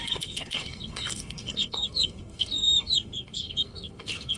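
Young chickens peeping and clucking in their pen: many short high chirps, with scattered clicks.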